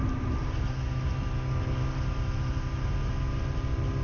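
Motorcycle engine running at a steady cruising note, dipping slightly in pitch near the end, under heavy wind rumble on the rider's camera microphone.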